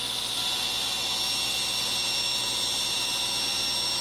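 Table saw running steadily with a high whine as its blade rips a board fed along the fence.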